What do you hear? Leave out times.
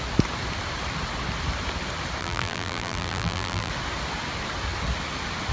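Steady rain falling on a flooded pond, an even hiss of drops on the water.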